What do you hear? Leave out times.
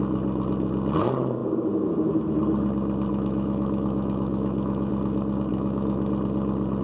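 A 1979 Porsche 928's 4.5-litre V8 with the muffler deleted, idling steadily and revved several times.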